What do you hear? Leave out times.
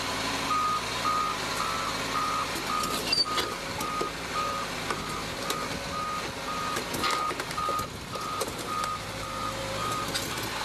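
Liebherr crawler excavator moving on its tracks.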